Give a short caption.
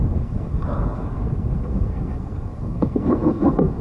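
Wind buffeting the microphone.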